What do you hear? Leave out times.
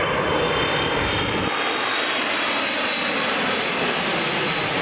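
Airbus A330-300 jet airliner on final approach, flying low directly overhead.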